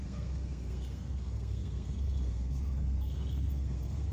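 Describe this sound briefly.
Road and traffic noise heard from inside a small car (Daihatsu Ayla) driving in a stream of motorcycles and trucks.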